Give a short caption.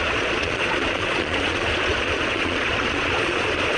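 Creek water rushing steadily through a narrow gap in a brush-and-bamboo dam, churning as it pours out.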